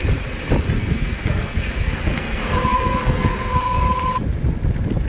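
Mountain bike descending a rough trail, with wind buffeting the microphone and the bike and tyres rattling over the ground. Past the middle a steady high squeal, brake squeal on the descent, holds for under two seconds.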